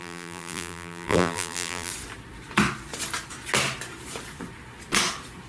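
Bagged and boarded comic books being handled and flipped through: plastic sleeves rustling, with four sharp smacks about a second or so apart as the books are moved and set down.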